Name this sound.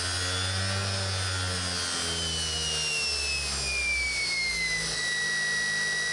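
electric motor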